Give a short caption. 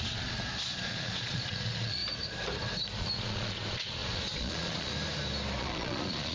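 Jeep Wrangler YJ rock crawler's engine running and revving up and down as the stuck Jeep works against a rock ledge, with a steady high tone running over it.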